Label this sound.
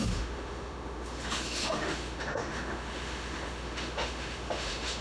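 water tap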